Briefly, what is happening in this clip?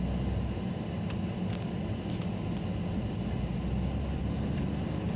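Steady low rumble of a car's engine and tyres heard inside the cabin as it drives across a railroad crossing.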